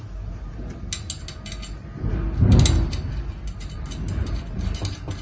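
Gold-plated iron frame and screen panel clicking and rattling as the pieces are handled and fitted together, with a heavier knock about halfway through.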